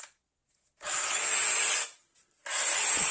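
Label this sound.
reciprocating saw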